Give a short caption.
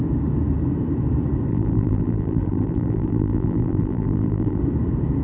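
Steady in-flight cabin noise of a Boeing 737-8200 on its descent, heard from a seat over the wing: a deep, even rumble of airflow and its CFM LEAP-1B engines.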